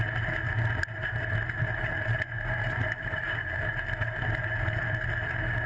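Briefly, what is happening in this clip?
Off-road buggy's engine running at a steady, nearly unchanging pitch as it drives along a dirt road, with rumble from the tyres on the rough surface.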